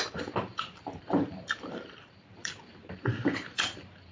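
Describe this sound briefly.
A man chewing a mouthful of rice and meat with wet, smacking lip and mouth clicks, picked up close by a clip-on microphone, in irregular bouts with short pauses between them.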